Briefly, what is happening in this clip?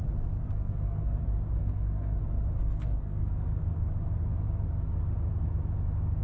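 MAN TGX 18.460 truck's 12.4-litre straight-six diesel running steadily on the move, a loud, deep drone mixed with road and tyre noise.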